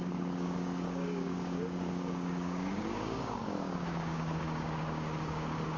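Microlight trike's engine and propeller running steadily at low revs on the ground. About halfway through, the pitch briefly swings up and back down, settling slightly lower.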